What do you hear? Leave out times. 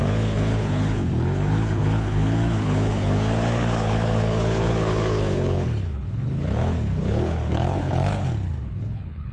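ATV engine running under throttle, its revs rising and falling as it is ridden.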